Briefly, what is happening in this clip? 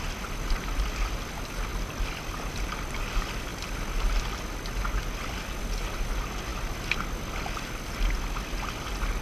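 Dragon boat paddles splashing and pulling through the water, stroke after stroke, over a steady low rumble.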